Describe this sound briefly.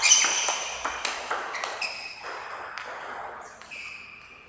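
Table tennis rallies: the ball clicking off rackets and table in quick alternation, each hit ringing briefly in the hall.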